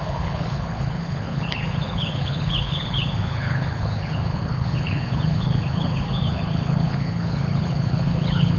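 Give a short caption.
Plaintive cuckoo calling far off, series of short high whistled notes in several bouts, among other distant birdsong, over a steady low hum.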